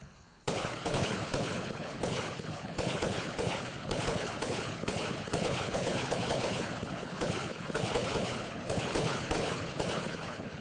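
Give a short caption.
'Say What' 100-shot compound fireworks cake firing very fast salvos: long runs of rapid reports in quick succession, like a machine gun. The firing comes in several volleys, each restarting loudly after a short dip.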